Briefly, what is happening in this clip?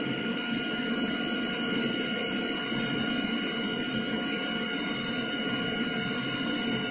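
Retrofitted CNC mill running a cutting program: a steady hiss with several fixed high whining tones from the spindle and servo drives, unchanging throughout.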